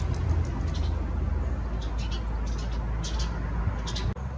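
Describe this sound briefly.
House sparrow chirping: short, high chirps in irregular runs over a steady low background rumble.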